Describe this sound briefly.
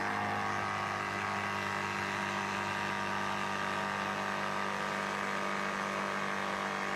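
Spyra electric water gun.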